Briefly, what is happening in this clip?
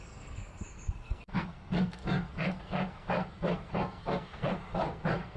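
GWR Saint class 4-6-0 steam locomotive No. 2999 'Lady of Legend', a two-cylinder engine, passing under steam.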